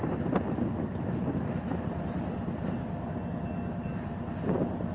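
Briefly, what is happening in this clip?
Freight train passing close by.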